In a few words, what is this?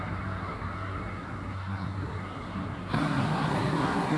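ambient noise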